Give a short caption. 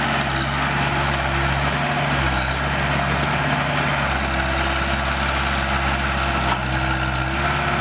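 Diesel engine of a small crawler excavator running steadily while it digs and loads sand. Its pitch shifts a few times as the hydraulics take load.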